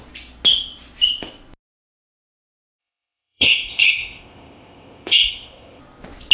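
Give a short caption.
Sneakers squeaking on a studio floor during dancing: a series of short, sharp, high-pitched squeaks at uneven intervals over a faint room hum.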